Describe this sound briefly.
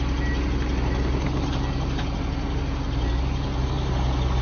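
Komatsu bulldozer's diesel engine running steadily under work.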